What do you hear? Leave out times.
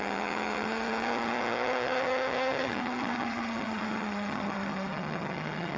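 Sport motorcycle engine pulling through a series of bends, its revs rising and falling several times as the rider accelerates out of corners and rolls off into the next, with a few quicker jumps in pitch. Wind rush runs steadily underneath.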